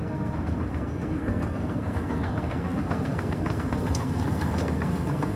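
A train running past: a steady low rumble with faint clicks and rattles throughout.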